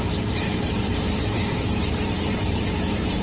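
Steady low mechanical hum with a few faint steady tones above it, from running aquarium equipment.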